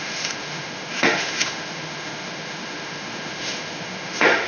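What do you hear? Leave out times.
Knife chopping an onion on a plastic cutting board in slow, irregular strokes.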